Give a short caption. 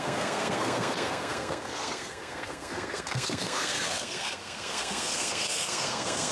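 Cardboard packaging rustling and scraping as a long cardboard box is opened and slid about by hand.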